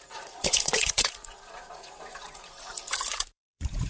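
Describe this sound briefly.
Water splashing and dripping as pieces of raw duck meat are rinsed by hand in a steel bowl.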